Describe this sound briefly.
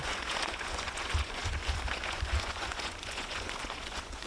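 Plastic tarpaulin crinkling and rustling as it is folded and rolled up by hand, with scattered sharp crackles.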